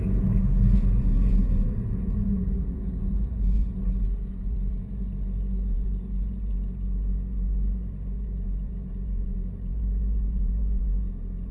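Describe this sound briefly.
A car engine running low in slow city driving, with heavy rumble from a hood-mounted camera.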